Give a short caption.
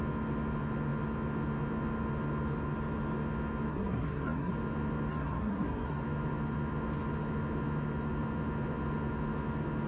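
Cabin noise of an Airbus A320 in flight: the steady drone of the engines and rushing air, with several steady humming tones held throughout.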